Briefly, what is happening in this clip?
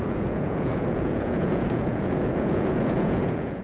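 Rocket launch: after a short hush.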